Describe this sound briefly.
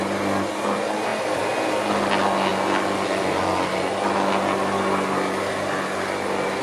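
Hoover Celebrity QS canister vacuum cleaner running steadily while vacuuming carpet.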